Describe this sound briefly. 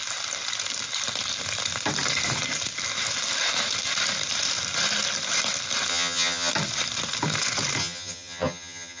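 Egg frying in hot oil in a nonstick skillet: a steady crackling sizzle full of small spattering pops.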